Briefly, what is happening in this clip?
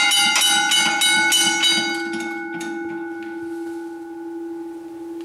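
Several railway level-crossing bells ringing together: a loud, fast, continuous clanging of overlapping strikes at several pitches.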